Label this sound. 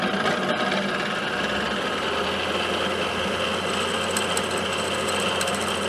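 milling machine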